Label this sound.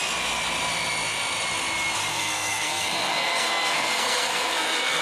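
circular saw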